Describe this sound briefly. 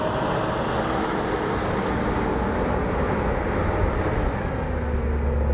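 John Deere 7920 tractor's six-cylinder diesel engine working under changing load as it pushes and compacts chopped maize on a silage clamp with a front push blade, the revs rising and falling, with a high whine that rises and falls along with them.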